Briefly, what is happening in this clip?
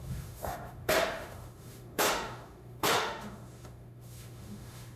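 Bottom cover of an Asus ROG Strix GL702VM laptop being snapped back onto the chassis.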